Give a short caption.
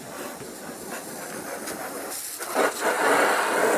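Garden hose spray nozzle jetting water onto vinyl golf cart seats: a steady hiss and splatter.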